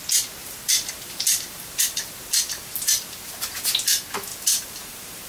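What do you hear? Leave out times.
Caulking gun clicking as its trigger is squeezed over and over to lay small dabs of silicone.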